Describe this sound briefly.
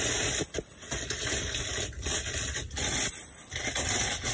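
Packing material being handled and rummaged through.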